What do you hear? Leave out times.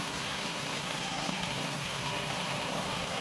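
Blue Bird D110 towed spring-tine dethatcher running, its small petrol engine spinning the tine rotor as it rakes thatch out of the turf, together with the ride-on garden tractor's engine towing it. A steady, continuous engine sound.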